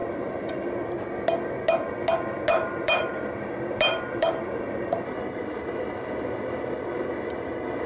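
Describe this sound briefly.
A hand hammer strikes a hot leaf-spring steel knife blank on an anvil in five quick bursts of three to five blows, each blow a sharp hit with a brief ring. A steady rushing noise runs underneath.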